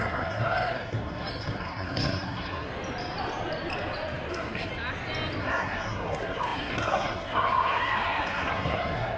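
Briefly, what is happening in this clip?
Basketball game in a gymnasium: a ball bouncing on the hardwood court amid the steady chatter of players and spectators, echoing in the large hall.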